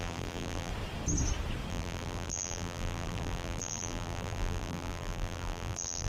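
A small bird repeating a short, high chirp about five times, roughly once every second and a half, faint against a low outdoor background hiss.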